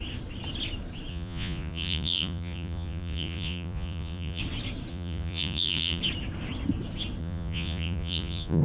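Small birds chirping, many short high calls and quick sweeping notes scattered throughout, over a faint steady outdoor hiss. A louder, lower sound comes in just before the end.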